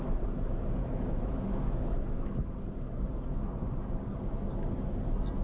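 Steady road and tyre noise inside the cabin of a Mitsubishi i-MiEV electric car driving along a road, with a few faint bird chirps near the end.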